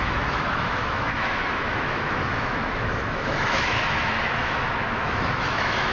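Steady, even noise of an ice hockey rink during play, with a brief faint sharp sound about three and a half seconds in.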